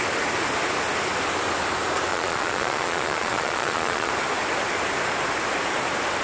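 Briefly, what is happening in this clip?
Steady rush of a small waterfall pouring over rock slabs into a pool.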